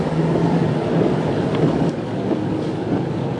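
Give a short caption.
Car cabin noise while driving on a wet road in the rain: a steady hiss of road and engine noise with scattered sharp ticks.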